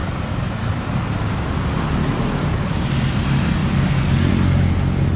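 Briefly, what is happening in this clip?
Street traffic noise. A motor vehicle's engine passes close by.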